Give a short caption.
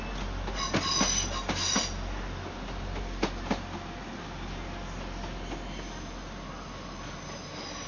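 Diesel passenger trains moving through station pointwork.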